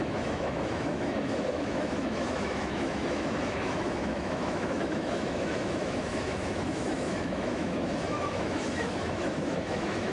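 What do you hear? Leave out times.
Canadian National freight cars rolling past at speed, a steady, loud rumble and rattle of steel wheels on the rails.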